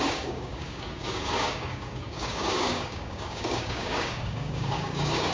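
Rose-ringed parakeet nibbling a biscuit held to its beak: about five short crunching scrapes, roughly a second apart.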